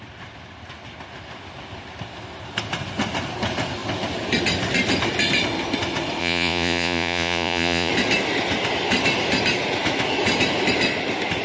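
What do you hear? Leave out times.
EP09 electric locomotive hauling a rake of PKP Intercity passenger coaches past at speed. The rumble builds as the train approaches.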